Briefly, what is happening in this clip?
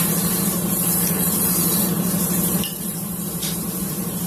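Metal spoon stirring, scraping and clinking against a ceramic bowl of curry, with a few sharp clinks, over a steady hiss and low hum.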